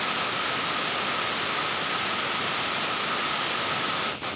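Mini portable borewell drilling machine running while drilling: a loud, steady hissing whir with a faint high whine, which drops out briefly near the end.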